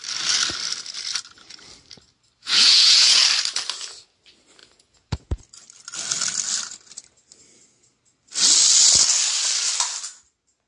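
Plastic toy engines rolling along plastic push-along race track, four runs of a rushing rattle lasting one to two seconds each, with a short knock about five seconds in.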